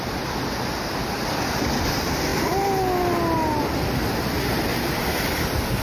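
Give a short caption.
Ocean waves surging and breaking over a sandstone rock shelf, a continuous wash that swells as bigger sets hit, with wind buffeting the microphone.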